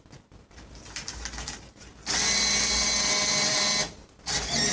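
Banknote acceptor of a BATMTwo Bitcoin ATM drawing in a banknote: a steady motor whir that starts about two seconds in and stops abruptly under two seconds later.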